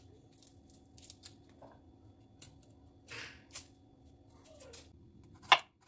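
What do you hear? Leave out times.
A chef's knife clicking and knocking on a wooden cutting board while garlic is peeled.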